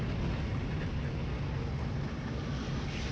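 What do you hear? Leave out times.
Steady low rumble of a Mitsubishi Colt Galant sedan's engine and road noise, heard from inside the cabin as it drives slowly along a street.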